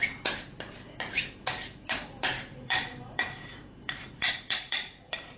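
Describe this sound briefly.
Metal spoon scraping and tapping against a ceramic mixing bowl as thick cake batter is spooned out.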